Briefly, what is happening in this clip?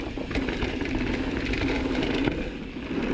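Mountain bike descending a rough gravel trail: tyres rattling over loose stones and the steady buzz of the rear freehub ratchet while coasting. The buzz and rattle drop out briefly several times.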